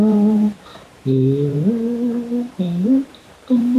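Unaccompanied solo singing voice from an isolated a cappella vocal track: a held note ends under a second in, then short phrases follow, the first two sliding up in pitch, with brief silences between them.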